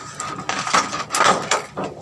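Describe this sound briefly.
Thin plastic reflector sheet of an LED TV backlight being peeled up and lifted off the metal back panel: irregular crackling, rustling and clicks of flexing plastic.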